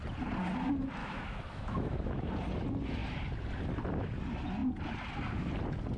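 Wind buffeting the microphone over the steady wash of choppy water around a small rowing boat on open lake water.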